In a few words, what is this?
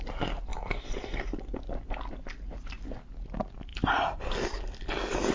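chewing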